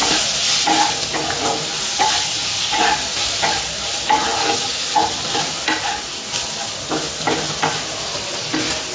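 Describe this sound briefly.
Ridge gourd and potato pieces sizzling in mustard oil in a nonstick kadai while a wooden spatula stirs them, with frequent scrapes and taps of the spatula against the pan. The vegetables are being sautéed with ground spices.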